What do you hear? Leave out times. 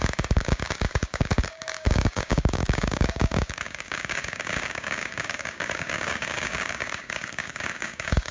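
Several ground spark fountains burning at once.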